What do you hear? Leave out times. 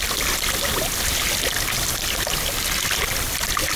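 Shallow water splashing and trickling, stirred up by black storks wading and chasing fish, a steady dense patter of small splashes.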